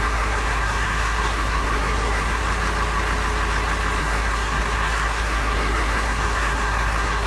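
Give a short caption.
A steady truck engine idling sound, unchanging throughout, dubbed in as the engine of a toy truck.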